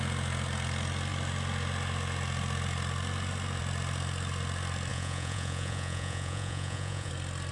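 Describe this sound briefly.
Fiat 480 tractor's three-cylinder diesel engine running steadily under load while pulling a plough through the soil.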